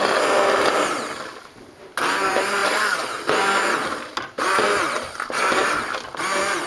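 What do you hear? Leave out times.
Hand-held immersion blender whirring as it purées cooked potato and broccoli in broth.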